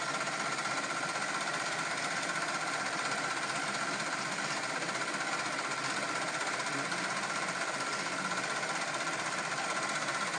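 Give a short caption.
Brother multi-needle embroidery machine running steadily as it stitches lettering onto a stocking cuff.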